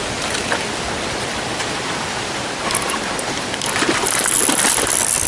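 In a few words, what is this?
fish splash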